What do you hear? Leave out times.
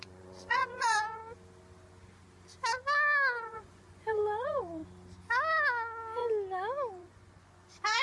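Moluccan cockatoo giving a series of about seven short, word-like calls that rise and fall in pitch, over a steady low hum.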